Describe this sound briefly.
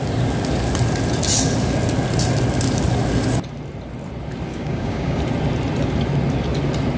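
Restaurant room noise.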